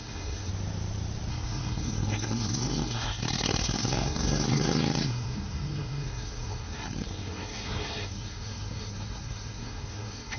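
City road traffic: a steady rumble of engines with car horns tooting several times, one held for about a second. About three seconds in, a loud rushing vehicle pass with rising pitch lasts roughly two seconds.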